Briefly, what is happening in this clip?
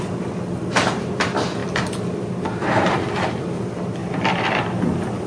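Handling noise: light clicks, knocks and rustling of hands turning a plastic model locomotive on a plastic rotating display stand.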